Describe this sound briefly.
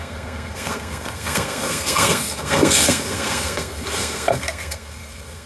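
A cardboard box being handled and opened by hand: scattered taps, scrapes and rustles of cardboard, with a knife cutting through the tape seal.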